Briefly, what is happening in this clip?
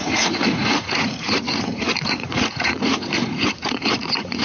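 Close-miked crunching and chewing of BHC cheese balls, deep-fried balls with a crisp glutinous-rice shell and a cheese filling.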